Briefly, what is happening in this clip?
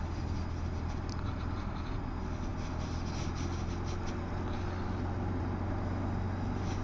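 Motorcycle being ridden at a steady pace: the engine's low, steady hum under wind and road noise.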